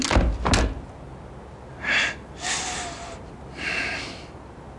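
A scuffle of sharp knocks and thuds as a man is shoved against a wooden door, ending about half a second in. Then come three short, heavy breaths or gasps.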